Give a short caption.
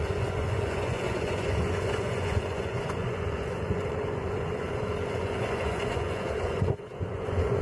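Walk-behind petrol lawn mower engine running steadily at a constant speed as it is pushed across the grass.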